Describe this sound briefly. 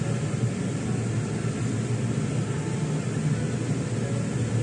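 Whole green peppers frying in shallow oil in a pan: a steady sizzle and bubbling hiss as their juices cook out.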